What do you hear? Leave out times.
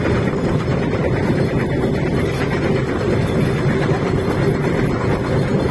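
Bamboo train (norry) running along the rails: a steady, loud drone of its small engine mixed with the rumble and rattle of the wheels on the track, unbroken throughout.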